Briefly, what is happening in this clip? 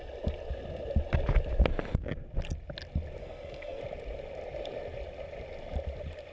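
Muffled water sloshing and gurgling heard through a GoPro's waterproof housing underwater, with several low thumps and bubbly bursts as the camera moves through the water.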